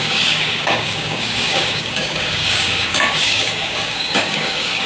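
A perforated steel ladle stirring sizzling vegetables in a stainless steel pan, with a steady frying hiss. The ladle knocks sharply against the pan about three times.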